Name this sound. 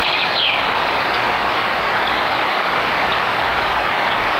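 ambient hiss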